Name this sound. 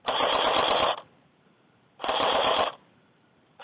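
airsoft gun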